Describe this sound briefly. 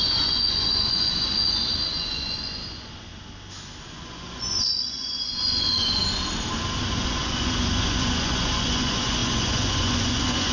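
Madrid Metro Serie 2000B electric train pulling into an underground station.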